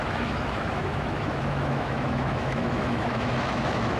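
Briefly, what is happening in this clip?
Shallow sea water washing over and between shoreline rocks, a steady rush of small waves, with a low steady hum underneath.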